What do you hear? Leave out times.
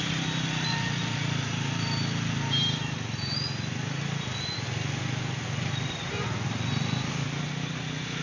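Two-wheeler engine running at low, steady speed in slow traffic on a flooded road, over a constant hiss of tyres and water.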